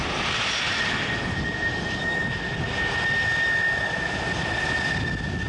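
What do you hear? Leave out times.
Airbus A321 jet engines during its landing roll.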